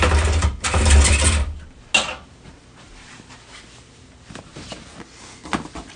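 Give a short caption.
Handling noise from setting up a pull-up green screen: clicks and knocks as it is unpacked.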